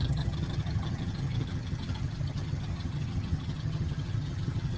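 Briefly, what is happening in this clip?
A lifted 1956 Chevy pickup's V8, believed to be a Chevy 350, idling steadily with a deep low rumble.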